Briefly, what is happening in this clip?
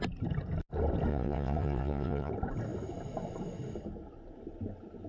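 Scuba regulator breathing heard underwater.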